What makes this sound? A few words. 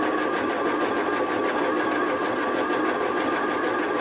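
sewing machine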